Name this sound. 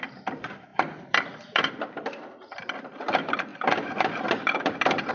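hammer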